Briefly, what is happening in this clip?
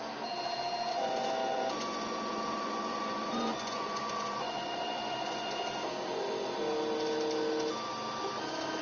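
Flashforge Dreamer 3D printer printing. Its stepper motors sing in short steady tones that jump from pitch to pitch as the print head moves, over a steady hiss.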